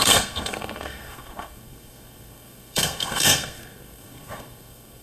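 Two brief metal scrapes about three seconds apart as stainless-steel dhokla steamer trays are slid onto the arms of their stand.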